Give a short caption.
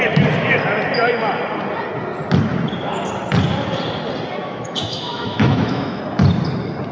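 Basketball game play on a wooden court.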